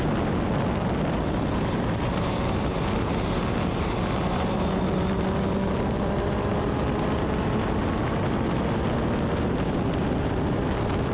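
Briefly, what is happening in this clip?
Open-wheel race car's engine running hard at racing speed, heard from the cockpit over a loud steady rush of wind and road noise, its note rising and falling as the car accelerates and slows.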